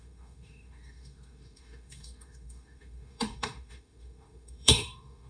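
Knocks on a glass blender jar as pieces of mango go into it: a softer knock a little past halfway, then two sharp ones near the end, each followed by a brief ringing of the glass.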